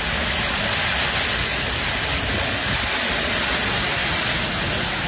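Steady loud rushing noise of a large wildfire burning through trees and brush close by.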